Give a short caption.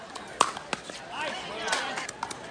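Pickleball paddles striking a plastic ball during a rally.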